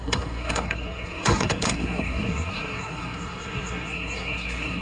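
Excavator cab door being unlatched and swung open: a few light clicks, then two loud metal clunks about one and a half seconds in, over a steady low hum.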